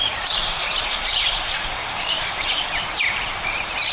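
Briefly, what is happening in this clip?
Several songbirds singing and chirping over outdoor background noise.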